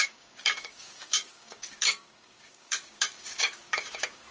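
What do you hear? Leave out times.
Metal parts and hand tools clinking, clattering and scraping as an old brass blowtorch is taken apart on a wooden workbench, with short knocks and one brief metallic ring.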